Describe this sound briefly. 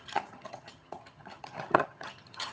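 Cardboard shipping box being handled and opened: a few scattered clicks and knocks.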